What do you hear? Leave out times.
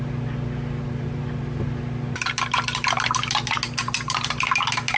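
Wooden chopsticks rapidly beating eggs in a glass mug.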